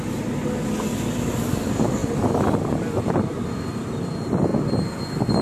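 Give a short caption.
Motor vehicle driving off and picking up along the road: steady engine and road rumble, with wind buffeting the microphone in uneven gusts.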